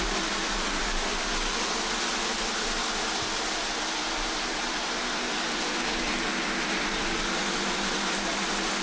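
Battery-powered Lionel Polar Express model train running on its track, a steady motor whir with rattle that grows louder about five and a half seconds in.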